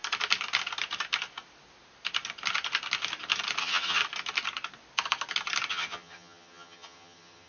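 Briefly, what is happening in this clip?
Typing on a Scorpius M10TFL mechanical keyboard with red linear switches: fast runs of keystroke clacks in bursts.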